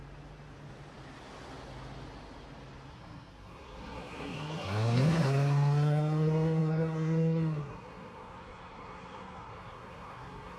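A car engine runs steadily. About four and a half seconds in, a loud engine note swells in, rises in pitch and holds level for about three seconds, then drops away.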